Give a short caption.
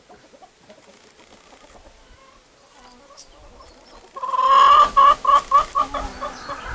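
Chickens cackling.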